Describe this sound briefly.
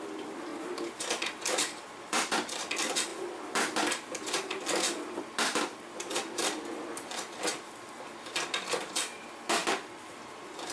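Congost Fuego Antiaéreo tabletop anti-aircraft game being played: irregular sharp clicks and clacks as its gun fires small balls and they strike and bounce, with short rolling rumbles of balls running across the board, over a faint steady hum.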